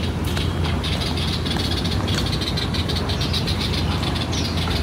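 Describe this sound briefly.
Cicadas chirping in a chorus of fast, even pulses, over a low steady hum.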